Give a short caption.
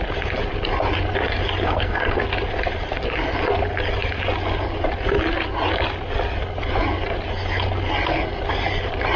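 Gravel bike's tyres crunching over hard-packed gravel, with a dense patter of small ticks and rattles from stones and the bike, over a steady low rumble.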